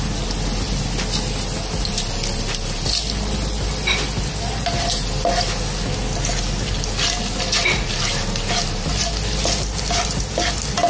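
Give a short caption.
Green and dried red chillies frying in hot ghee in a nonstick pan: a steady sizzle with scattered crackles and pops, while a slotted spatula stirs and scrapes through the pan.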